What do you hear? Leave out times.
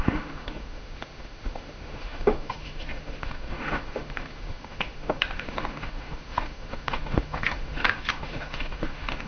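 Close-up mouth sounds of someone eating a seafood boil: chewing, biting and lip smacking.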